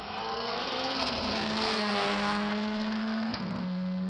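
Hillclimb race car passing close at full throttle, its engine note high and steady. The note drops about a second in and breaks briefly about three and a half seconds in before carrying on slightly lower.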